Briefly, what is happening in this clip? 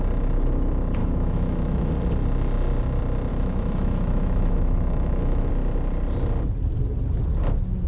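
Fishing boat's engine running with a steady low rumble. The sound changes abruptly several times.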